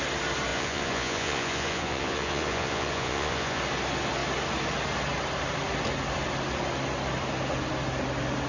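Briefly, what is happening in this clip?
Compact street sweeper working along a gutter: a steady engine hum under a broad, even hiss as its rotating side brush scrubs the block paving.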